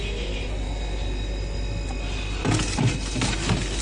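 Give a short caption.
A plastic thinwall food container knocking against the glass shelves of a refrigerator as it is put away.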